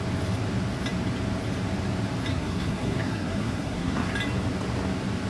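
A few faint metallic clicks and clinks as a hand tap is turned, cutting threads in a bolt hole of an aluminium Offenhauser intake manifold. Under them runs a steady machine hum.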